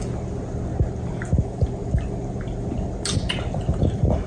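People eating at a close microphone: soft chewing with several dull low thumps, and a few sharp clicks of forks against takeout containers about three seconds in, over a steady low hum.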